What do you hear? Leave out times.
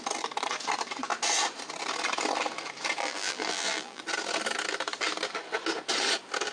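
Scissors cutting a paper plate: a long, irregular run of short crisp snips, with the stiff paper crackling as it is turned.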